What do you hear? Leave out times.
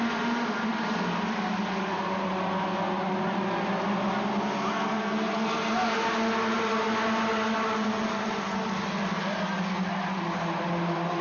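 A pack of short-track stock cars racing together: many engines running hard at once, a loud, steady drone whose pitch wavers a little as the cars circle the oval.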